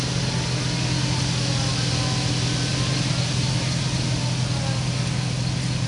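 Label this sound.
engine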